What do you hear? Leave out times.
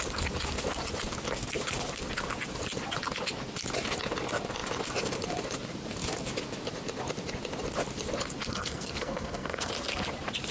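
Close-miked ASMR eating: a person biting and chewing food, with many irregular crunches and wet clicks.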